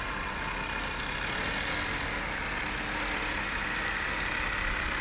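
Two Saito 82 four-stroke glow engines of a radio-controlled Canadair CL-415 model seaplane running steadily as it taxis on water. The right engine is set about 500 rpm faster than the left.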